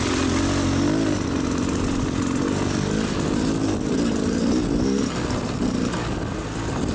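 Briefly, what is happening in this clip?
Beta Xtrainer two-stroke dirt bike engine running as the bike is ridden, its revs rising and falling with the throttle.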